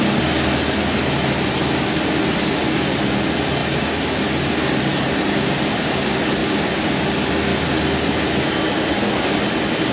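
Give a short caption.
Steady machinery and ventilation noise of a food processing room: a dense rush with a few steady hum tones.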